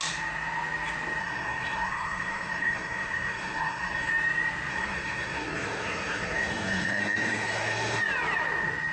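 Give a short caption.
Thermomix motor and blades spinning up to top speed in a hot, nearly empty bowl to fling the last stock paste off the blades.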